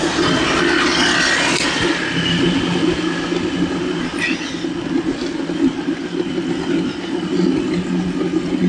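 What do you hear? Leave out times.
Bicycle tyres humming steadily on the road while riding, picked up through a camera strapped directly to the handlebar.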